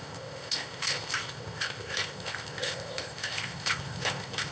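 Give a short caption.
Metal spoon stirring a wet mix of beaten duck eggs, chopped sausage and spring onions in a glass bowl.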